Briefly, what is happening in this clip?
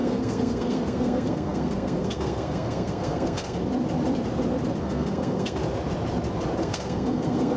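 Cab of a Z 5300 electric multiple unit running at speed: a steady rumble of wheels on rail.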